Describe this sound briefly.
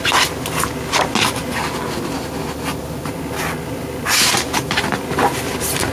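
Hands handling a boxed CD album: cardboard cover and paper photobook pages rustling and being flipped, with scattered soft clicks and taps.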